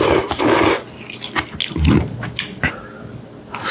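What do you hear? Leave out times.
Close-miked eating of beef pho.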